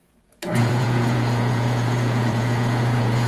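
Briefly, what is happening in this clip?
Drill press motor running steadily with a low hum while a twist drill bores holes in a 6061 aluminum plate.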